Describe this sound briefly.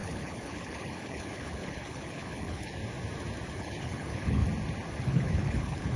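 Heavy rain falling steadily.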